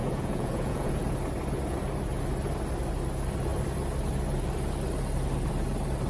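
Helicopter engine and rotor running steadily, heard from inside the cockpit: a loud, constant low hum under a dense rumble.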